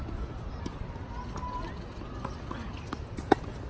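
A single sharp crack of a tennis racket striking the ball about three and a half seconds in, over a low outdoor rumble and light scattered taps of players' feet on a hard court.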